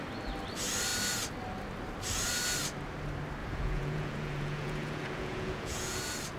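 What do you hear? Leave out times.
Cordless drill-driver running in three short bursts, each spinning up and winding down, as it drives screws into pine boards.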